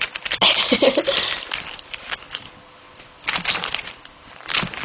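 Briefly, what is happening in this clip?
Kitten clawing and biting at a striped paper tube toy.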